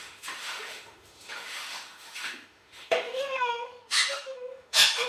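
Water poured from a mug splashing over a baby's head into a plastic baby tub, then a squeezed rubber duck squeaking about three times in the second half.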